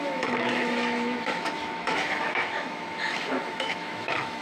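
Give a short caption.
Metal slotted spoon stirring and scooping fried onions in ghee in a steel pan, clinking and scraping against the pan in irregular knocks, about a dozen of them.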